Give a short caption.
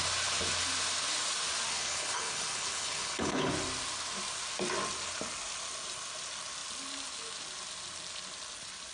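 Chopped mustard greens frying in an uncovered pan.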